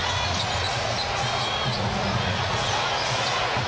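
Arena crowd noise during live basketball play, with the ball dribbling on the hardwood and a few short high sneaker squeaks.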